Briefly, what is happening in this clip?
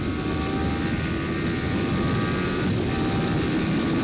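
Yamaha R15 V3's 155 cc single-cylinder engine accelerating hard through the gears.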